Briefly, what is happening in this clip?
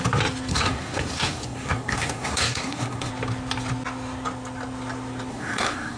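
Irregular clicks and taps of plastic and sheet-metal parts being handled, as a DVD player's plastic loader mechanism is fitted back into its steel chassis, over a faint steady hum.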